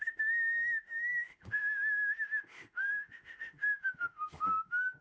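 Someone whistling a tune as one clear, wavering note that drifts lower toward the end, over a run of light, irregular clicks and taps.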